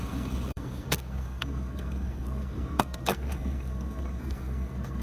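A boat's motor running with a steady low hum, with a few sharp clicks and knocks about half a second in and again near the middle.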